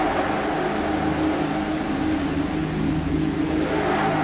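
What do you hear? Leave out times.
Instrumental djent metal.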